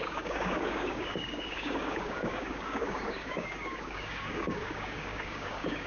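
Lake water lapping and slapping against the wooden pier's pilings, with a short splash about once a second, and a few brief high bird chirps above it.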